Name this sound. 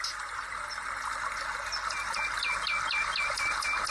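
birdsong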